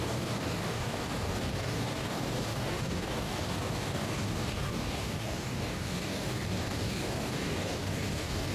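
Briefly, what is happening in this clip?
Bou Sra waterfall's water rushing down in heavy flow.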